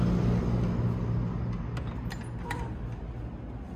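Steady low hum of city street traffic, fading over the first two seconds as the balcony is left for the room. A few light clicks and a sharper tick follow about two to three seconds in.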